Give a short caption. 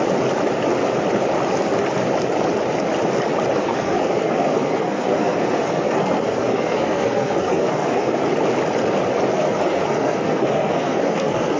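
Creek water rushing steadily over rocks.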